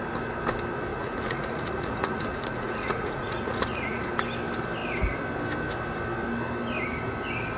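Light clicks and taps of a screwdriver turning terminal screws and wires being seated in a small plastic terminal block, over a steady background hum. A bird calls in short falling chirps, a few at a time, starting about a third of the way in and again near the end.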